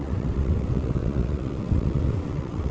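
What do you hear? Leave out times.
Ocean surf breaking and washing up a sandy beach, mixed with wind buffeting the microphone.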